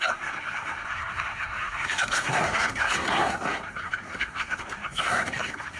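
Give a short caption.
A large flock of broiler chickens in a shed, a dense, steady chorus of peeping and clucking.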